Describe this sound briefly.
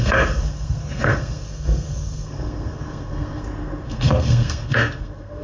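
Kitchen knife slicing oranges on a wooden cutting board.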